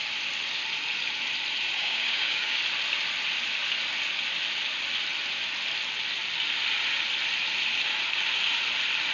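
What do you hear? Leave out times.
Masala-coated fish steaks shallow-frying in hot oil in a nonstick pan, a steady sizzling as more pieces are laid in one by one.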